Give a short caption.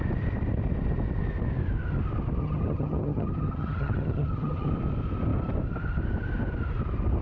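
Motorcycle riding at road speed: a steady rush of wind and engine noise, with a thin whine that wavers slowly and unevenly up and down.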